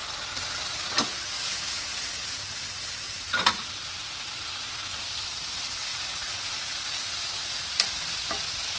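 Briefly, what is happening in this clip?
Bitter gourd stir-fry sizzling in a non-stick frying pan, a steady hiss, with a spatula stirring the food and a handful of sharp taps against the pan.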